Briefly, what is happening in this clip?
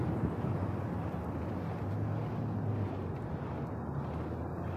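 Steady wind rush on the microphone of a moving bicycle, over the low hum of road traffic.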